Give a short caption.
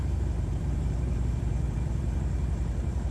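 Wash motor of an LG top-load automatic washing machine running steadily with a low hum in spin mode, turning the tub now that its defective capacitor has been replaced. A few sharp clicks stand out.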